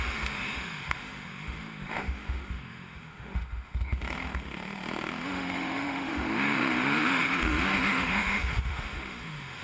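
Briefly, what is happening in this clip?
Motocross bike engine revving hard and falling back again and again as it is ridden around a dirt track, its pitch rising and dropping with the throttle, heard from a helmet-mounted camera.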